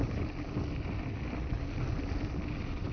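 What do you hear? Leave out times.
Mountain bike tyres rolling and crunching over a loose gravel track, mixed with steady wind noise on the camera's microphone.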